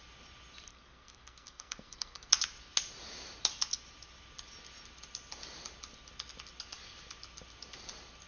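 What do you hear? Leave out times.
Typing on a computer keyboard: irregular runs of keystroke clicks with short pauses between words.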